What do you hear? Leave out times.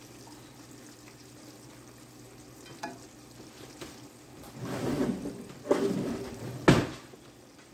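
Low steady sizzle of fries frying in hot oil, with scattered clinks and knocks of dishes and utensils.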